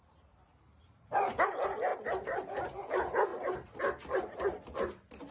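Dog barking in a fast, continuous string of barks, starting about a second in.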